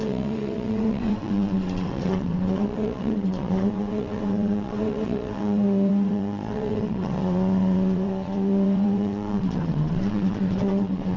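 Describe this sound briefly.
Rallycross car's engine heard from inside the cabin, revving hard and dropping in pitch again and again at gear changes and lift-offs.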